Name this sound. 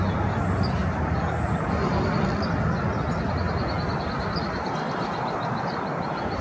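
engine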